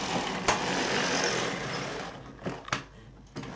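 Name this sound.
knitting machine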